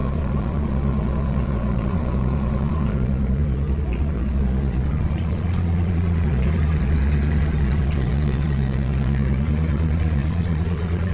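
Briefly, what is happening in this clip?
LiAZ-677MB bus engine running steadily.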